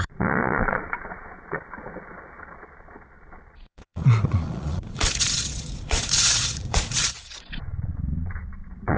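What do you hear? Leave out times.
A sledgehammer smashing gingerbread houses on concrete: repeated blows with the cracking and crunching of gingerbread and candy, in several short bursts.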